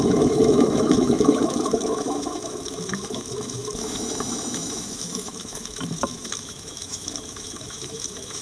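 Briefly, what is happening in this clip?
Scuba diver breathing through a regulator, heard underwater.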